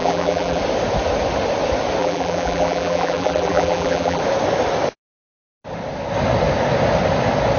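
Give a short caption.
River water rushing over a stepped stone weir, a steady rush.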